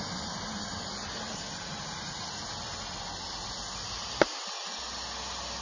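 Steady hiss, with one sharp click about four seconds in.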